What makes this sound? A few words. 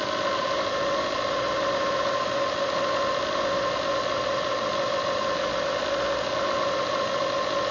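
machine hum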